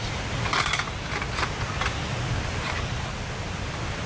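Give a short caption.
Steady rushing of a swollen mountain stream, an even full noise, with a few sharp clicks and knocks on top.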